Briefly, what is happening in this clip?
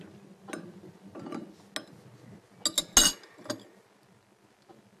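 China cups and saucers clinking and a chrome coffee pot being handled on a table as coffee is served: a scattered series of light clinks and taps.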